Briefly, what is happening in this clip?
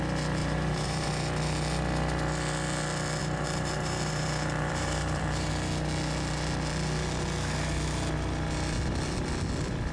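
Honda 5 hp four-stroke outboard motor running steadily under way, with wind noise over the microphone.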